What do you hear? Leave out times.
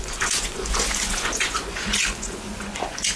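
Close-miked eating: wet chewing and lip smacks from a mouthful of parotta and spicy chicken, with the fingers tearing and squishing parotta soaked in salna on a banana leaf. A steady stream of sharp wet clicks.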